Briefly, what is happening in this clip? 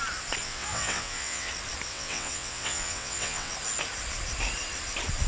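Field insects trilling steadily, a faint high-pitched pulsing buzz, with soft scattered ticks of footsteps through grass.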